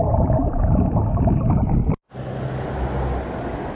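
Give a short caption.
Rushing river water heard first in open air.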